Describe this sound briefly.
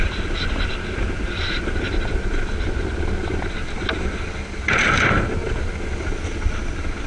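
Iceboard runners gliding over lake ice: a steady scraping hiss and rumble, with wind on the microphone.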